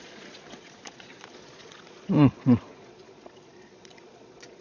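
Hands digging and squeezing through wet mud, with faint squelching and small clicks. About halfway through there are two short, loud vocal sounds, each falling in pitch.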